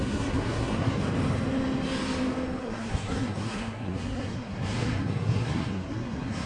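Double-stack intermodal container cars of a freight train rolling past, steel wheels rumbling on the rails with irregular clicks as the wheels cross the rail joints.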